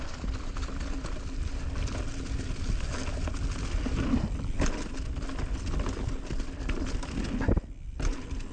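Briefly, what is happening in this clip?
Mountain bike riding fast over a dirt trail strewn with dry leaves: continuous tyre noise crunching through leaves and dirt, the bike rattling over bumps, with a heavy low wind rumble on the microphone.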